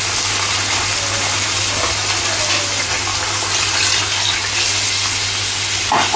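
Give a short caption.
Fish curry simmering in an aluminium pot on a gas stove with a faint, steady hiss.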